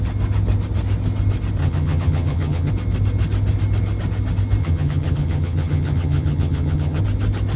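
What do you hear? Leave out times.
Hot oil sizzling steadily as panko-breaded food deep-fries: a dense, even crackle over a low hum.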